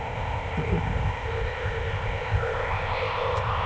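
Boeing 777-300's twin turbofan engines spooling up toward take-off thrust: a whine that rises slowly in pitch over a low rumble, growing gradually louder.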